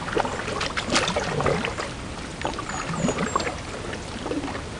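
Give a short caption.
Paddling a cedar strip canoe: irregular light knocks of the paddle and small splashes and drips of water.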